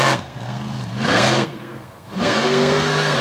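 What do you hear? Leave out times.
Monster truck's Stauffer Racing engine revving hard again and again.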